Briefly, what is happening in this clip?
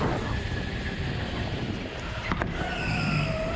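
Go-kart at racing speed, its motor note repeatedly rising in pitch as it accelerates and dropping into the corners, over a steady rush of tyre and wind noise, with some tyre squeal.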